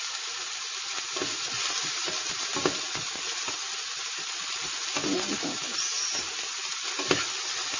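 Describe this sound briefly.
Diced potatoes and chopped onion sizzling steadily in hot oil in a nonstick frying pan.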